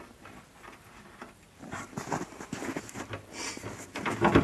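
Hands tightening black oxide stainless steel knurled thumb screws on a truss telescope's wooden mirror box: faint, irregular small clicks and scrapes, starting about halfway in after a quiet stretch.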